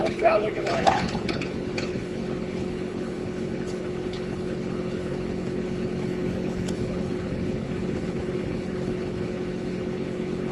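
Small diesel engine of a Kubota micro excavator running at a steady, even speed, with no revving.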